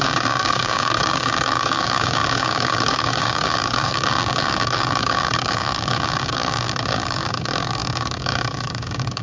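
Hand-spun prize wheel made from a caster wheel on a metal bracket: it starts suddenly with a spin and keeps up a steady whir of fast ticks, slowly fading as it coasts down.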